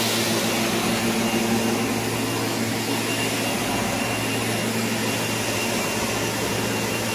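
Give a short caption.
Upright vacuum cleaner running steadily as it is pushed over carpet, a constant motor drone with a faint high whine.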